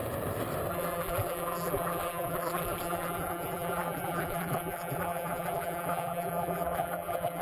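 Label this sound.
jet aircraft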